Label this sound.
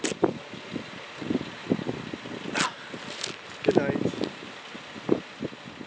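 outdoor ambience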